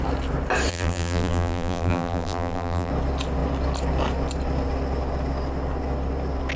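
Close-miked chewing with small wet mouth clicks, and two sharp taps of a stick against a glass mug near the start and about half a second in, over a steady low hum.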